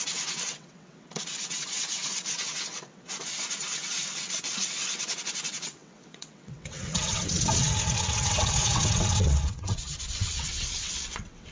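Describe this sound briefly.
Hand sanding the weathered plastic face of a small solar-lamp panel with fine-grit abrasive, wet over a sink.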